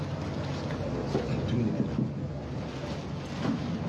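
Steady low rumbling noise with scattered short knocks and shuffles as people move about.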